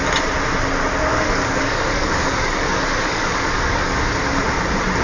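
Steady hiss of cooking on a gas stove: masala paste frying in oil in a wok over a lit burner.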